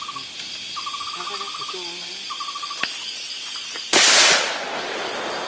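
A single gunshot from a long-barrelled hunting gun about three and a half seconds in, by far the loudest sound, its echo fading over a second or so. Before it, insects trill in short pulsed bursts.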